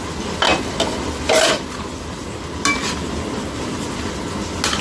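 Long metal spoon scraping and clinking against a stainless steel wok while stirring and tossing pancit miki noodles. Four sharp clinks, the second loudest, one about three seconds in ringing briefly, with soft stirring between them.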